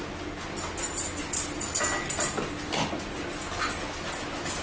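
Paper wrappers and cardboard sandwich boxes being handled and opened, with scattered crinkles, crackles and light taps, busiest between one and three seconds in.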